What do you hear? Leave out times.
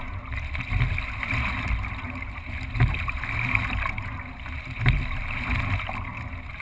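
Racing single scull being rowed at a steady rate.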